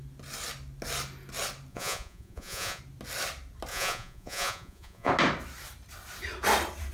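Surform rasp scraping across the underside of a clay bowl in short, evenly spaced strokes about twice a second, shaving the bottom flat. Two louder strokes come near the end.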